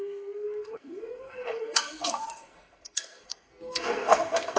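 Toothed rubber drive belts being worked onto the metal pulleys of a conveyor drive shaft by hand, with a few light clicks and rubbing. A low, wavering hum-like tone runs through the first half.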